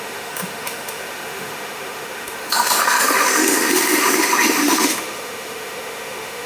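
Water running from a lab sink tap into a plastic container held under it, for about two and a half seconds. It starts and stops abruptly.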